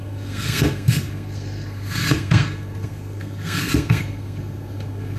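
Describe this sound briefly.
A blade knocking against a plastic cutting board as seeds are cut out of an apple.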